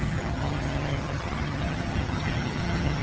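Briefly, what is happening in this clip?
A large marina boat forklift's engine running while it carries a boat on its forks.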